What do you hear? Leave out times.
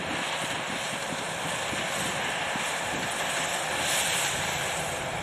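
Kubota DC-105X rice combine harvester running steadily as it cuts and threshes, growing louder as it draws closer.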